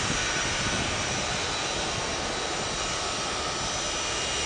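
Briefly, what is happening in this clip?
Boeing 757-200F freighter's twin turbofan engines whining at low thrust.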